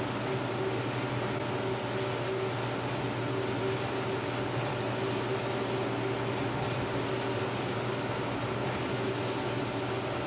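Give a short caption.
Rotary floor scrubber running steadily, its brush scrubbing a shampoo-foamed oriental rug: a constant motor hum with a hiss over it.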